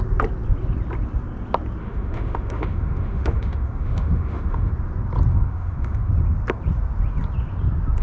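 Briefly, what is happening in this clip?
Wind noise on the board-mounted camera's microphone.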